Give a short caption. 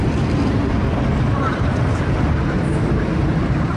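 Steady city traffic noise, a low continuous rumble of road vehicles, with faint voices of people nearby mixed in.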